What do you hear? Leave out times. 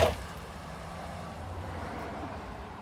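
Ram 1500 pickup truck engine running under load as it pulls on a tow strap.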